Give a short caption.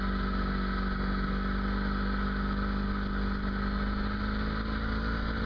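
An engine running steadily, its pitch drifting up and down with the throttle, with a steady high whine over it.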